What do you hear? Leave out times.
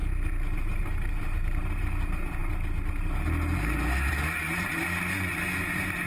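Snowmobile engine and belt-drive clutches heard from right beside the clutches.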